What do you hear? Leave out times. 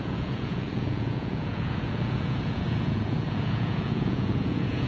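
Engine running steadily while riding along a wet road, with a low, dense drone and hiss from wind and tyres over it.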